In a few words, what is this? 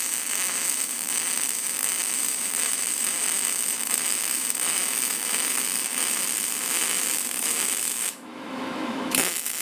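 welding arc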